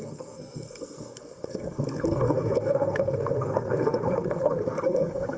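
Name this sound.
scuba bubbles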